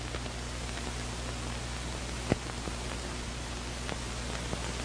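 Steady hiss and low hum of an old film soundtrack, with scattered faint crackle clicks and one sharper pop about halfway through.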